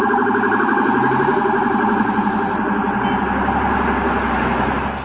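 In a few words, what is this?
siren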